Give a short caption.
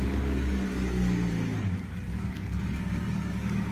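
Mazda Miata's four-cylinder engine running as the car drives slowly up close.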